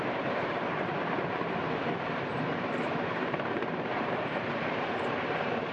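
Rescue helicopter flying overhead, its rotor and turbine making a loud, steady noise.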